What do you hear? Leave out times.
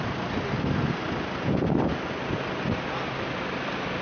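Steady city street traffic noise.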